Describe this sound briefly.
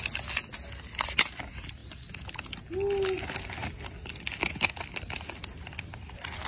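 Scattered dry crackling and rustling as rhesus macaques scuffle over a piece of food on leaf-strewn ground.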